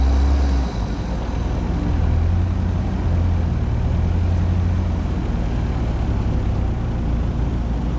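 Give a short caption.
Mitsubishi Pajero's engine pulling under load through deep mud.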